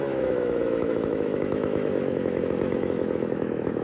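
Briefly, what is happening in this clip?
Old two-stroke chainsaws run one after another. The first is revved in sharp throttle blips and settles back to idle.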